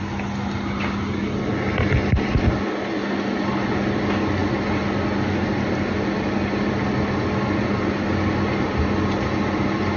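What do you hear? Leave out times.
Leftover meat and chips frying in a covered pan on a gas burner: a steady sizzle over a constant low hum.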